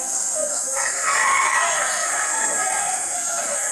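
A single drawn-out animal call, about two seconds long, starting about a second in and loudest at its start, over a steady high-pitched hiss.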